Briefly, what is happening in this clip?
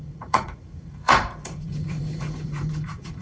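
A mini Phillips screwdriver clicking and tapping at the tiny screw on a desktop motherboard's wireless card: about seven short, separate clicks spread out.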